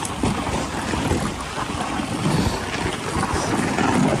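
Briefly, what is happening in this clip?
Dog sled running over a packed snow trail: a steady hiss and scrape from the runners with wind on the microphone, broken by irregular bumps and knocks as the sled jolts.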